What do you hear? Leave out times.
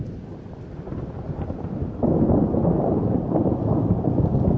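Rushing, rumbling noise of a fishing boat's churning wake and engine at the open stern hatch while longline pays out.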